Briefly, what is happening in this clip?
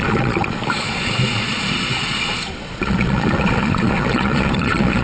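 Scuba diver breathing through a regulator underwater.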